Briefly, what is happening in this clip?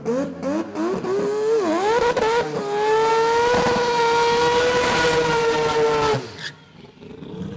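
Rotary-engined drag cars at full throttle, several runs cut together.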